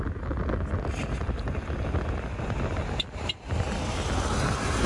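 Moving motor vehicle: steady road and engine rumble mixed with wind noise, starting abruptly and dropping out briefly about three and a half seconds in.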